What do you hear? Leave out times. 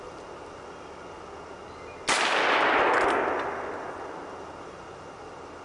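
Heritage Rough Rider single-action .22 revolver firing .22 Magnum (CCI Maxi-Mag) rounds.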